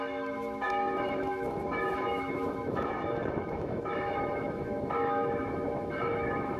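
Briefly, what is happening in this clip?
Church bells, said to be steel, ringing together in a continuous peal, their strokes overlapping in an uneven, steady stream.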